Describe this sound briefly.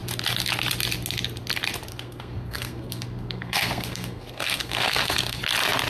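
Wrapper of a 2022 Topps Archives baseball card pack crinkling and tearing as the pack is opened by hand, in two spells of rustling.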